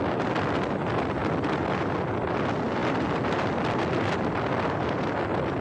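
Steady loud rush of wind buffeting the microphone of a phone held out of the door of an Indian express passenger train running at speed, with the train's running noise on the track mixed in.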